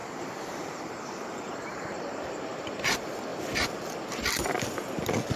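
Someone moving through dry brush on foot: a few sharp crunches and scrapes, the loudest about four and a half seconds in, over a steady outdoor hiss.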